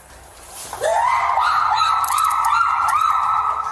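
A woman's long, loud scream that starts about a second in, sweeps sharply up in pitch, then holds high with a repeated wavering until near the end.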